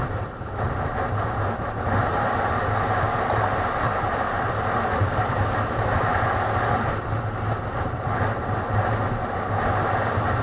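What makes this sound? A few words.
motorcycle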